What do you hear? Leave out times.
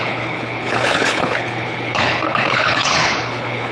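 Steel hydraulic cylinders being handled and seated onto a steel pipe-fitting installation tool on a metal workbench: several sharp metal clanks and knocks amid scraping and rubbing of metal on metal.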